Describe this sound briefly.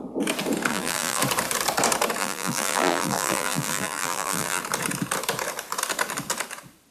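Fast typing on a laptop keyboard.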